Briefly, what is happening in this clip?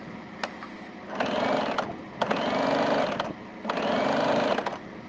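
Domestic electric sewing machine stitching in short runs.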